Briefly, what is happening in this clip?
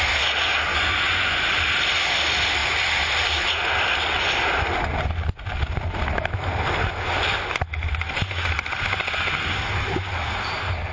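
Jump plane's engine droning inside the cabin, a steady hum with several steady low tones.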